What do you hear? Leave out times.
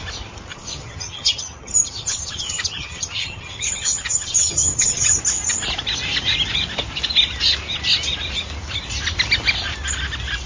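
A chorus of many small aviary finches and canaries chirping and singing.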